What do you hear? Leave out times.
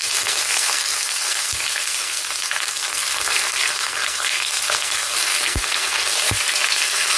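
Curry leaves, mustard seeds, chana dal and dried red chilli pieces sizzling and crackling in hot coconut oil in a steel kadai: a South Indian tempering.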